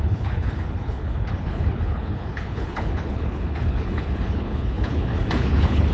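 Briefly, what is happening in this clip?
New York City subway train rumbling along the track and coming closer, louder as it goes.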